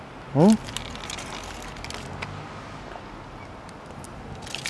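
A person's short vocal sound, a brief hum whose pitch rises quickly, about half a second in. After it only a faint steady background, with a few small clicks near the end.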